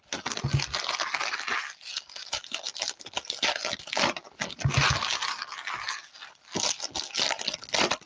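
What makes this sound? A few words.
card pack wrapper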